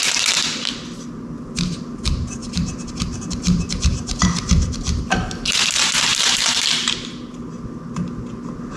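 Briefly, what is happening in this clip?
A worn-out marker scrubbed hard back and forth to mark clutch parts for reassembly.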